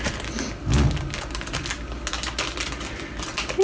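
Small plastic packaging being handled: light clicks and crinkles of bagged jewellery parts being set down and picked up, with a soft knock about a second in.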